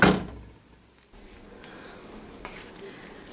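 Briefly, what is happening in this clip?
A wooden spoon knocked rapidly against the rim of a non-stick frying pan.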